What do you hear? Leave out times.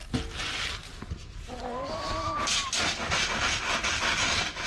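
Hens clucking.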